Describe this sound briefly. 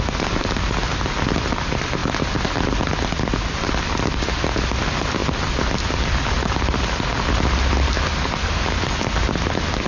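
Heavy rain falling on an umbrella overhead: a dense, steady hiss made of countless sharp drop hits.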